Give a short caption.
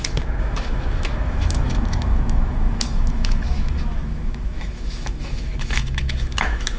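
Baseball trading cards handled and flipped through by hand, with a card in a clear plastic sleeve.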